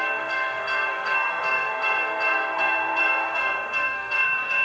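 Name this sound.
train horn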